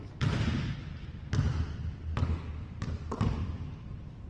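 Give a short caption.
Basketball dribbled on a wooden gym floor: sharp bounces at an uneven pace, some in quick runs, each with a short echo from the large hall.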